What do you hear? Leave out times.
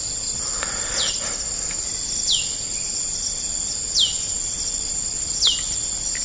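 Forest ambience: a steady high-pitched insect drone.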